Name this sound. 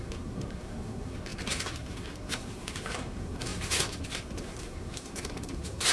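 paper wrapper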